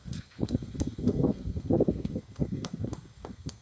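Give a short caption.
Rapid, irregular light hammer taps chipping at broken plaster of Paris mould pieces on a concrete floor, with the plaster crunching.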